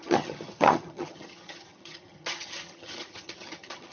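Reptile-kit items and their packaging being handled: two knocks about half a second apart, then light clicking and rustling.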